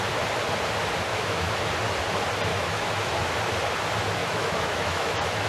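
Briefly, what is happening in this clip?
River water rushing over rocks.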